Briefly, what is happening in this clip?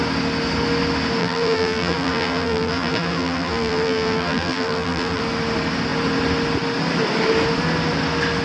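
A CAT 340F UHD demolition excavator's Cat C9.3 diesel engine and hydraulics running steadily under load. A strong whine wavers in pitch over the engine's running, with scattered crunching of masonry as the long-front attachment breaks into the building.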